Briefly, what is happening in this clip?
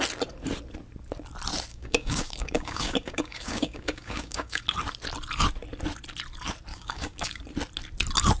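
Close-miked chewing and mouth sounds of yukhoe, Korean seasoned raw beef, being eaten.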